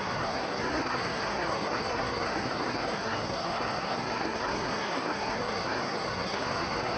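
Steady faint hiss from a trail camera's microphone, with a continuous high insect drone running through it; no bird calls are heard.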